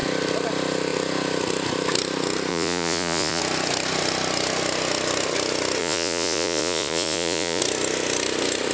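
An Earthquake Victory rear-tine tiller's small gas engine running at full throttle under load as the tines dig into and churn the garden soil. The sound is steady, and its note roughens once the tines bite.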